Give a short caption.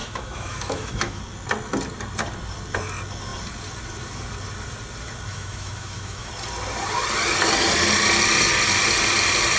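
A VCR rewinding a VHS cassette.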